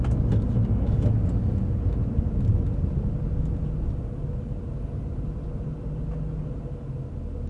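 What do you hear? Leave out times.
Ford Mustang GT's V8 with its five-speed manual, heard from inside the cabin: it pulls away with the engine pitch rising, settles low while the car sits at a red light.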